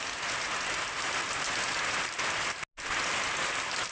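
Heavy rain falling steadily in a storm, with a brief dead gap in the sound about three seconds in.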